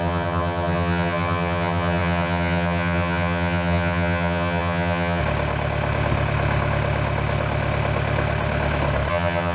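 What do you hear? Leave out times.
Case 4-390 four-cylinder diesel engine of a Case 480E backhoe idling steadily.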